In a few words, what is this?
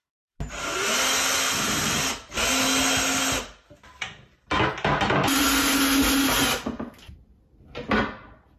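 power drill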